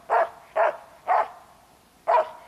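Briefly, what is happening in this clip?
Hunting dog barking up at a squirrel hidden in the trees, giving its location: about a dozen short, sharp barks in quick runs of two to four.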